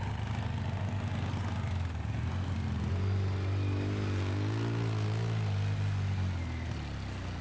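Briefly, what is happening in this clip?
Off-road vehicle engines running: a steady low engine drone throughout.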